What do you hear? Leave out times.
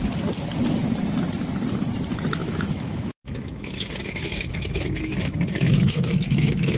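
Engines of large parked touring coaches idling, a steady low rumble with some outdoor hiss over it, cut by three brief silences.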